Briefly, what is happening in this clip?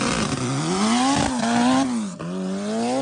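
Turbocharged hatchback race car engine revving hard as the car spins its tyres and pulls away.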